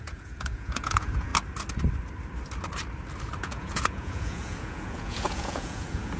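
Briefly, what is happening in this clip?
Scattered light clicks and taps of chopsticks and fried fish being handled on a plastic tray and kitchen paper, over a steady low rumble.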